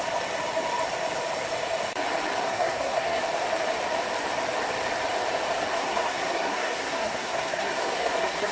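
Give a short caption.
Horizontal band sawmill blade cutting through a large log: a steady hum over an even rush of sawing noise.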